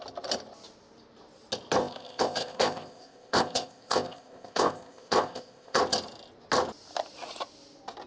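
Hammer blows on a wooden block, driving a keyless drill chuck onto its taper arbor on a drill press: a series of sharp knocks, about two a second, from about one and a half seconds in until near the end, with a couple at the very start.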